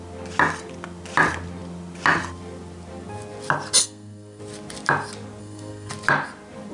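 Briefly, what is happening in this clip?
Kitchen knife slicing shiitake mushrooms on a wooden cutting board.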